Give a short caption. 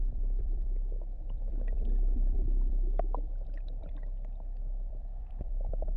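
Muffled underwater sound from a submerged action camera: a steady deep rumble with sloshing and gurgling water, broken by several sharp knocks.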